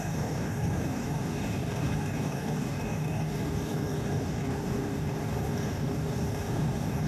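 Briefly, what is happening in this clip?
Steady jet engine and airflow noise heard inside the cabin of a rear-engined, T-tail twinjet airliner on final approach with its flaps extended.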